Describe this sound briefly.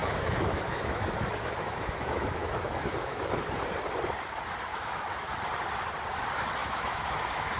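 Steady traffic noise on snowy city streets.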